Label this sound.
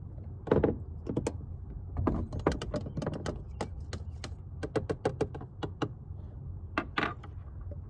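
cooking gear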